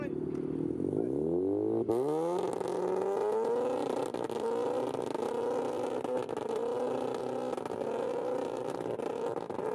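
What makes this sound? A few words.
car engine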